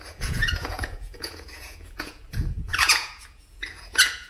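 Timemore C2 hand coffee grinder crushing coffee beans in its steel burrs: a dry, squeaky crunching that comes in uneven bursts as the handle is turned, at a coarser setting for filter coffee.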